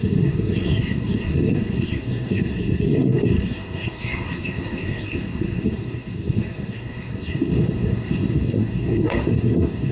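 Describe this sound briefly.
Gusty wind rumbling on the microphone, with faint bird chirps.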